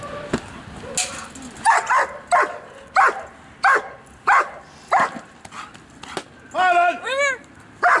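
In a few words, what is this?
dog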